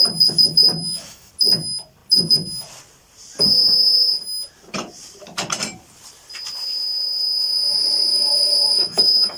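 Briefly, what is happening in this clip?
Uzor-N1 hand-lever cold-forging machine bending a steel bar into a scroll.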